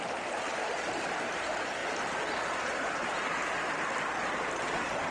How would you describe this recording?
*Recording technique: inverted ORTF. vociferous tones and textures, Recording and monitoring gear: Zoom F4 Field Recorder, RODE M5 MP, Beyerdynamic DT 770 PRO/ DT 1990 PRO.